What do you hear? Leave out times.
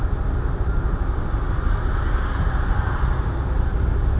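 Steady low rumble of road and engine noise inside a moving car.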